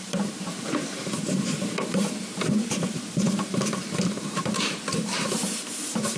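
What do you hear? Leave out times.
Fingers pushing and rubbing at the rubber splash guard in the garbage disposal's sink flange, giving irregular light taps, clicks and rubbing noises.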